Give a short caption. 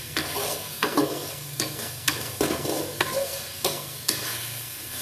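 A spatula stirring and scraping chicken frying in a thick masala in a kadai, over a steady sizzle with frequent clacks of the spatula against the pan.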